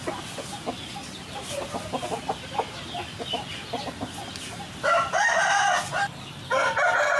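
Chickens clucking, then a rooster crowing loudly about five seconds in.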